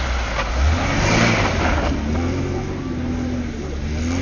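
Classic Lada saloon's engine revving as the car slides sideways on snow, its pitch rising and falling, with a burst of rushing noise about a second in.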